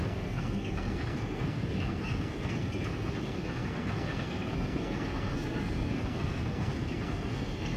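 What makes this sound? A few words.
freight train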